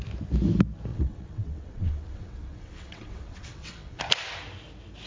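A few dull, low thumps with some faint rustling, and a sharp click about four seconds in; the loudest thump comes near the end.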